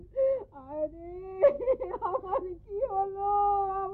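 An elderly woman wailing and sobbing in grief. She gives broken, wavering crying cries, then one long drawn-out wail near the end.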